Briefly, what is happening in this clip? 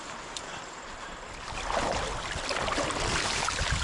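River water running.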